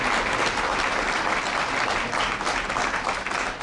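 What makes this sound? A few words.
audience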